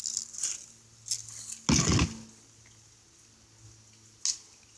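Close handling noise: a loud clattering knock of a few quick strokes about two seconds in, then a single sharp click about four and a half seconds in.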